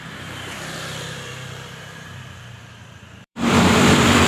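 Motor traffic on a town road: a vehicle engine passing at moderate level, swelling about a second in. Near the end, after an abrupt cut, a louder, closer engine running.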